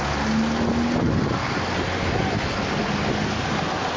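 Steady wind rushing over the microphone.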